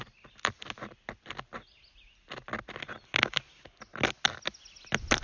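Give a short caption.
Pine sawyer beetle larva chewing the wood under the bark of a cut pine log.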